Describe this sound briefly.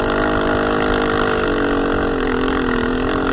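Off-road motorcycle engine heard from the rider's own bike, with wind rumbling on the microphone.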